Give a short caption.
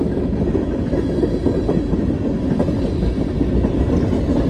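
Freight cars of a long CSX train rolling past, a steady low rumble with wheel clatter on the rails.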